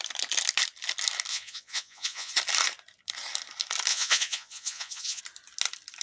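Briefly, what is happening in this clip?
Plastic wrapping crinkling and tearing as it is pulled by hand off a new ball bearing taken from its cardboard box, in irregular crackling rustles.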